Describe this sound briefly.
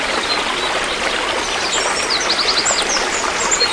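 Steady flowing water, like a stream, with brief high bird chirps in two spells.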